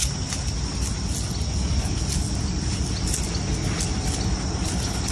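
Steady high-pitched insect drone over a constant low rumble, with a few faint clicks as small dogs scuffle on sand.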